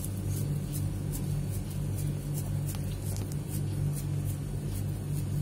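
Steady low hum with faint, regular high ticks about two to three a second, and a couple of soft clicks about three seconds in; the hand-shaping of the soft dough itself gives no clear sound.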